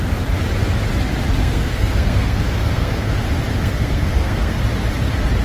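Heavy rain pouring down in a steady, even hiss with a low rumble underneath, cutting in suddenly a moment in.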